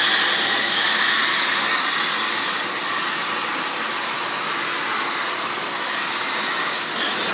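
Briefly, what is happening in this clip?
Pressure washer spray hitting air-conditioning condenser coil fins: a steady hiss of water spray that swells and eases as the wand moves.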